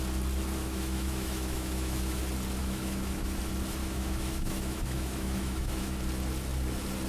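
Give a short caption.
A jon boat's outboard motor running steadily under way, a constant low engine drone with an even hiss of rushing water and wind over it.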